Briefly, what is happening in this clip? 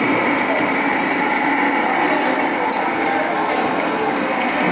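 Background voices over a steady hum, with a few short clicks and knocks.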